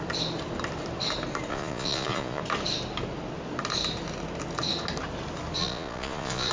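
Small clicks and taps from a soldering iron and wire leads being worked on a circuit board. A faint, short, high chirp repeats about once a second.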